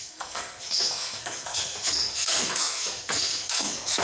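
Table tennis rally: a quick, uneven series of sharp clicks as the plastic ball strikes the rubber paddles and the table, some with a brief high ping. Feet scuff on the concrete floor between shots.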